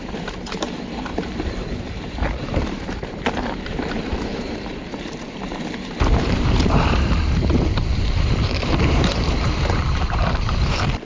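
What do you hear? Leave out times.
Mountain bike riding a dirt forest singletrack: tyres running over the trail and the bike rattling and knocking over bumps.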